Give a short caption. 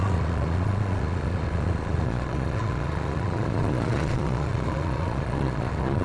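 Motorcycle engine running steadily under way, with wind and road noise.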